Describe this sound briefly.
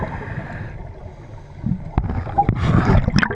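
Underwater scuba breathing through a regulator.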